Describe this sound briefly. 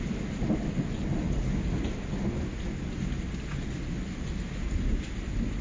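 Thunderstorm: heavy rain falling steadily.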